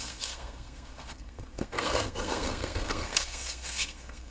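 Cardboard mailer box being handled and opened by hand: soft scraping and rubbing of cardboard, with a few short sharper scrapes.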